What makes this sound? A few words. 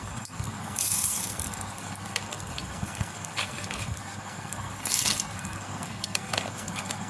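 pouring nuts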